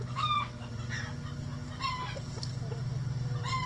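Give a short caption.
Chickens clucking.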